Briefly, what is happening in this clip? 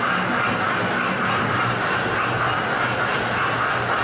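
Several model trains running at once on the layout's track: a steady whirring hiss with a fast, even clatter of wheels over rail joints.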